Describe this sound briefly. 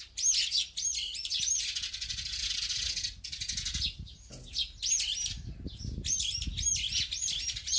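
Small songbirds chirping and twittering in dense overlapping bouts, with short lulls between them.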